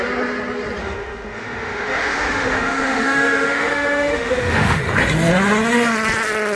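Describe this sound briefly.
Rally cars at full speed on gravel stages, one after another, their engines revving high and dropping back through gear changes.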